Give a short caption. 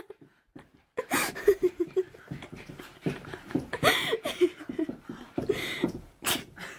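Small fluffy dog playing rough with a person, making a string of short breathy huffs and brief low vocal noises.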